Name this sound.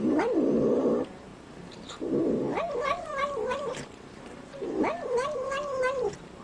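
cat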